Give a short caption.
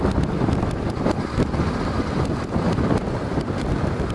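Wind rushing and buffeting over a helmet-mounted camera microphone on a Honda NC700X motorcycle cruising at about 30 mph, with the bike's engine and road noise under it.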